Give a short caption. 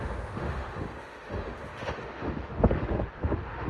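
Long Island Rail Road electric commuter train running past the station platform.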